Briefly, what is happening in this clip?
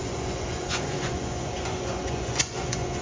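Welding arc crackling and hissing as an exhaust pipe is welded under a truck.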